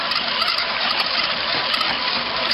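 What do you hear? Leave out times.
Electric motors and gear drives of RC rock-crawler trucks running through shallow river water, heard from a camera mounted on one truck, with splashing and a continual clatter of tires and chassis over river rocks.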